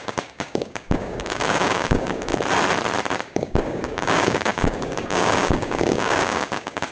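Majestic Fireworks Magnum Force 24-shot Category 2 fireworks cake firing. A sharp bang comes roughly once a second as each shot bursts, with dense crackling from the bursting stars in between.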